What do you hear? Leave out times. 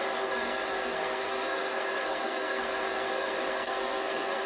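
Steady background hum with several fixed tones over a low hiss, like room tone from a running appliance or mains hum.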